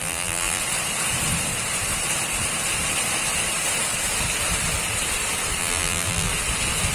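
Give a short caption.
Steady hiss of rain falling during a thunderstorm, with an uneven low rumble underneath.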